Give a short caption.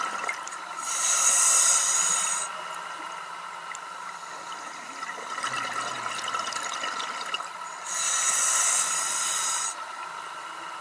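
A scuba diver breathing through a regulator underwater.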